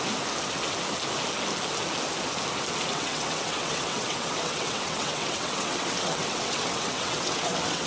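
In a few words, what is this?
background noise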